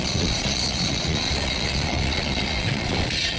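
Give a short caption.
Narrow-gauge steam train passing close by: the locomotive's exhaust beats sound at a steady rhythm as it comes up.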